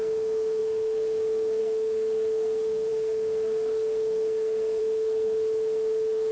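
Steady 440 Hz sine tone from a Teensy 3.2's audio-library waveform generator, played out of its DAC through a chorus effect. It holds one unwavering pitch, and the chorus makes little audible difference to it.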